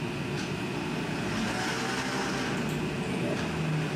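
A soft rushing noise that swells about one and a half seconds in and fades again by three seconds, like a vehicle passing, over a steady low hum.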